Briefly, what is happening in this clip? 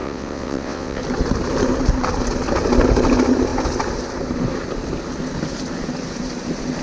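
Hardtail mountain bike running fast down a rough dirt trail: tyres rolling over dirt and the bike rattling over bumps, with wind on the microphone. Two louder, rougher stretches.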